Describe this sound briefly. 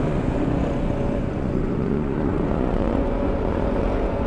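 Yamaha XMAX 300 maxi-scooter's single-cylinder engine running steadily while riding, heard onboard with wind and road rumble on the microphone.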